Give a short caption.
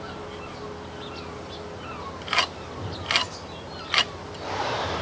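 Small birds chirping in the background.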